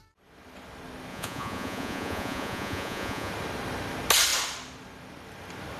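A single shot from a PCP air rifle, a locally made copy of the FX Impact MK3, goes off with a sudden sharp crack a little over four seconds in, with a brief tail after it. Steady background noise runs underneath.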